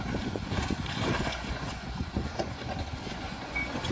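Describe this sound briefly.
Jeep Wrangler driving over a rough dirt trail: a steady low rumble with irregular thumps and jolts, and wind buffeting the microphone.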